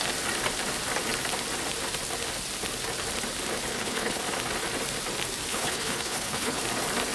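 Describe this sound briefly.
Steady rain falling on a window pane, a dense patter of drops.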